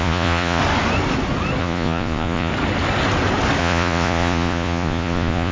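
Small waves lapping and washing against shoreline rocks, with wind buffeting the microphone.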